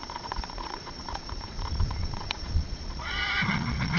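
A wild horse whinnies near the end: a short, wavering high call lasting under a second, over faint scattered ticks.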